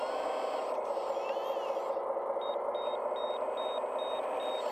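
Steady high whine of a 1/14-scale RC wheel loader's electric hydraulic pump and drive as it works its bucket. About halfway through, a row of short, high beeps begins, about two a second, like a warning beeper.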